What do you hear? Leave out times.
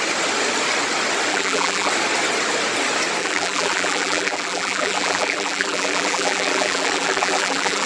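Heavy rain pouring steadily onto banana leaves and dense trees: an even, unbroken hiss of drops on foliage.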